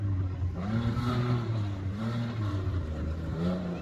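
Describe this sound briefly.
Off-road 4x4's engine revving in repeated surges, its pitch climbing and falling over and over as it drives a muddy trial course.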